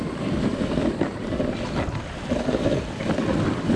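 Dog sled running along a snowy trail behind its team: a steady low noise of the runners over the snow, with wind buffeting the camera microphone.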